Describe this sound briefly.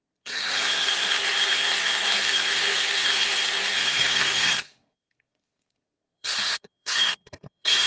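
Cordless DeWalt drill with a 1/8-inch bit drilling a hole through a plastic container lid.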